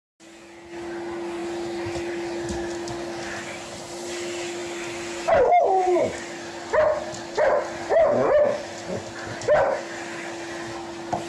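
Canister vacuum cleaner switched on near the start, spinning up and then running with a steady hum. From about halfway through, an Alaskan Malamute barks at it in about five short, pitched calls, the first one longer and bending in pitch.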